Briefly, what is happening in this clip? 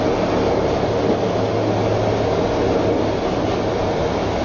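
Tram running along the track, heard on board: a steady rumble of wheels on rails with a low motor hum that comes and goes.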